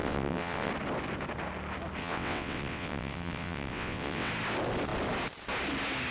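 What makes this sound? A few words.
wind noise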